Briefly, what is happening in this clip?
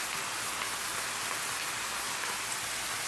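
Minced meat and chopped onions sizzling and crackling in a frying pan, with small pops.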